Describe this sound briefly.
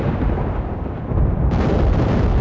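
Rolling thunder: a loud, deep rumble that slowly fades.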